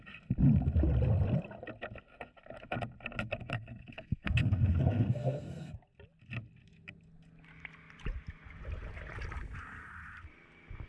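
A scuba diver's regulator underwater, exhaled bubbles rumbling in two loud bursts about four seconds apart, with sharp clicks and knocks of tools on the trim tab between them. About halfway through the diver surfaces, and water sloshes and hisses over a steady low hum.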